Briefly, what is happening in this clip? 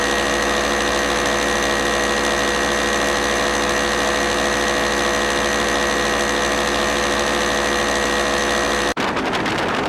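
Powered paraglider (paramotor) engine and propeller running at a steady pitch, heard close from the flier's position.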